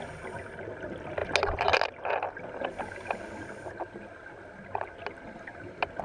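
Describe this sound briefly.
Scuba breathing heard underwater.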